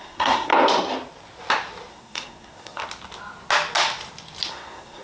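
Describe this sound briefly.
Scattered clinks and knocks of hand tools on metal.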